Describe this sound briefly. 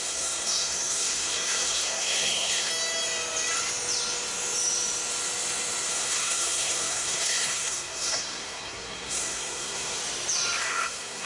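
Factory-floor machinery noise: a steady hiss and hum, with short high squeals coming and going throughout.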